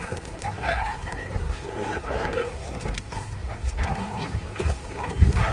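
Wet gill net being hauled over the side of a wooden outrigger boat, with water dripping off the mesh over a steady low rumble, and a single low thump about five seconds in.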